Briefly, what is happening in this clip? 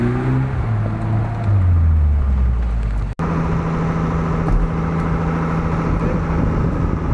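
Off-road 4x4 SUV engine revving as it works through deep mud, the pitch climbing and falling several times.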